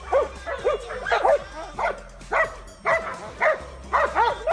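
Belgian Malinois barking repeatedly at a decoy while escorting him in a Mondioring exercise: short barks, about two or three a second, each rising and falling in pitch.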